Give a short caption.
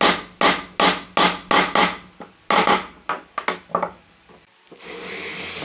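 A claw hammer striking wooden parts in several quick runs of blows.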